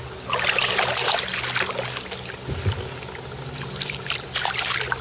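Hooked Australian bass splashing and thrashing at the water's surface beside a kayak, in irregular spells of splashing with quieter water movement between, the heaviest splashes about half a second in and again near the end.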